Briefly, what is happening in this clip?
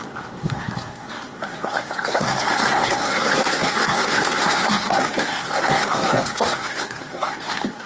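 Water splashing and sloshing in a plastic kiddie pool as two small dogs paddle and play in it, coming and going in irregular waves.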